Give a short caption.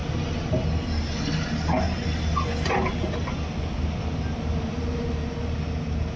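Diesel engines of Hyundai crawler excavators running steadily under load as they dig earth.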